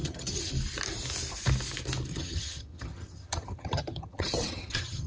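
A sheet of letter-size paper rustling and crinkling as it is folded and pressed flat by hand, with scattered light clicks and taps.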